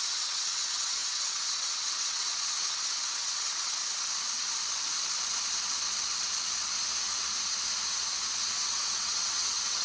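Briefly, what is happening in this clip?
Air hissing steadily out of an overinflated car tire's valve stem, let out by pressing an air chuck onto it. The tire is being let down so its TPMS sensor registers the pressure drop during a relearn.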